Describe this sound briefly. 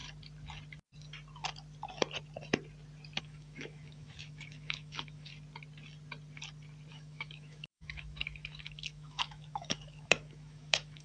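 Close-miked chewing of soft marshmallow sticks, heard as wet, sticky mouth clicks and smacks at irregular intervals, over a steady low hum. The sound drops out briefly a few times.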